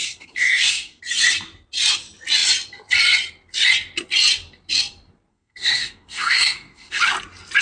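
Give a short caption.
Cow being milked by hand into a metal bucket.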